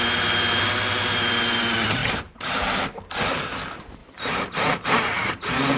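Power drill running steadily for about two and a half seconds as it bores a hole through a classic Mini's interior panel for a wire, then stopping, followed by three short bursts of drilling.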